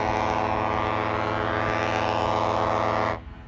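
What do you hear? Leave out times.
Large Airchime KM-series ship air horn with a bronze power chamber, blown on compressed air.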